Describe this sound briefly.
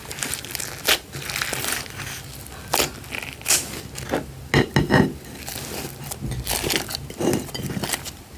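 Hands kneading and stretching thick, glossy slime mixed with clay, a soft sticky squishing and crackling broken by about seven sharp pops as air pockets in the slime burst.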